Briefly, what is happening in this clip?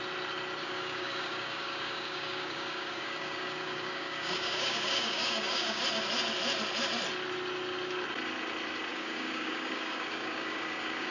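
Vertical milling machine running.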